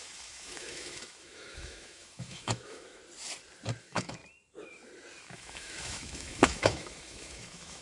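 Bicycle rolling over a leaf-covered dirt track, its tyres crunching on the ground, with several sharp knocks and rattles from the bike going over bumps. The loudest two come close together about six and a half seconds in.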